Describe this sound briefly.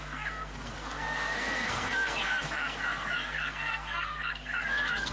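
Seagulls crying over the wash of sea surf.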